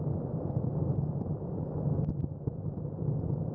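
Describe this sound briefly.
Electric skateboard rolling fast over asphalt: a loud, continuous rumble of the wheels on the rough road surface over a steady low hum.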